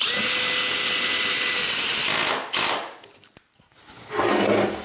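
Cordless drill/driver driving a wood screw into a solid wood tabletop: the motor runs steadily with a thin whine for about two and a half seconds, then stops. A short second burst follows.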